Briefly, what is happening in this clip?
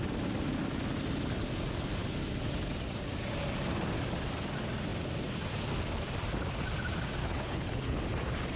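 Engines of racing vehicles at a race start, a loud, steady wash of engine and tyre noise.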